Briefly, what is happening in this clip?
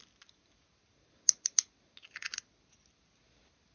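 Small plastic cosmetic pots clicking and tapping as they are handled and their lids opened.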